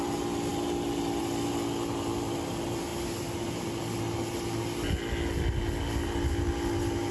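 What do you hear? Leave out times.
A motor running steadily, a constant-pitched hum that holds without a break.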